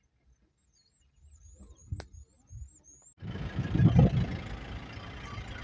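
A faint high warbling whistle, then an abrupt switch to a steady rushing noise with a low vehicle engine rumble, loudest about four seconds in.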